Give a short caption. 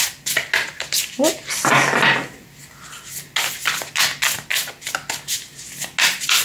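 A tarot deck being hand-shuffled.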